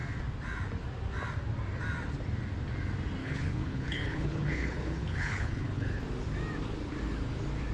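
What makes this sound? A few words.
crow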